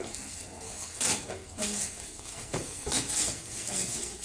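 Gift wrapping paper rustling and crinkling in a few short bursts as it is pulled open, the loudest about a second in and again about three seconds in.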